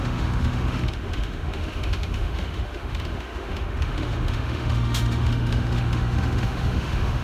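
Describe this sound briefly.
Bristol RELL6L bus's Leyland O.680 six-cylinder diesel heard from inside the passenger saloon, pulling steadily under load.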